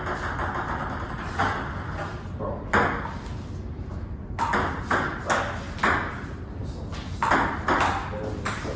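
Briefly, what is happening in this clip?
Table tennis rally: a celluloid-style ball clicking off rubber paddles and bouncing on the table in quick alternation, the hits echoing in a large hard-walled room.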